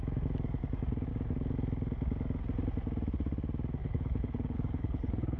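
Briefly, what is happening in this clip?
KTM 450 SX dirt bike's four-stroke single-cylinder engine running hard along a trail, heard close up from the rider's helmet, its pitch swinging up and down with the throttle in the later part.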